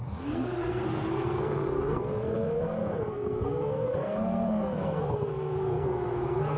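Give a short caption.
FPV mini quadcopter's motors and propellers whining.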